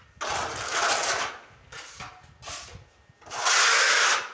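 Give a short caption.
Sandpaper rubbing down dried wall putty on a plastered wall.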